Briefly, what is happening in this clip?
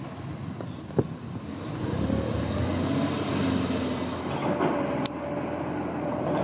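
Automated side-loader garbage truck's diesel engine rising and falling in pitch several times as the truck pulls off and slows between bins.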